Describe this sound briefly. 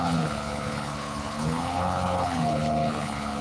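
A small engine running steadily, its pitch drifting slowly up and down.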